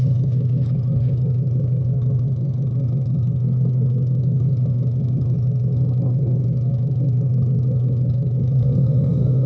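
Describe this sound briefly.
Subaru Impreza WRX's turbocharged 2.0-litre flat-four engine running through a Vortex aftermarket exhaust, heard at the tailpipe.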